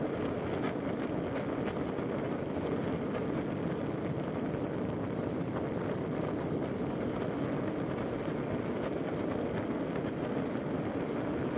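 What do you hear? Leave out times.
Motorcycle riding at a steady speed on a paved road: wind rushing over the microphone, with the engine running underneath.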